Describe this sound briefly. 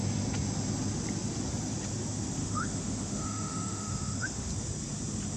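Steady low outdoor rumble.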